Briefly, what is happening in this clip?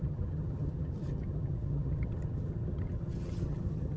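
Car driving on a paved road, heard from inside the cabin: a steady low rumble of engine and tyre noise.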